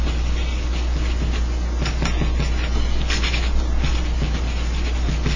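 Pen writing on a paper worksheet: short scratchy strokes, a few louder ones about two and three seconds in, over a steady low hum.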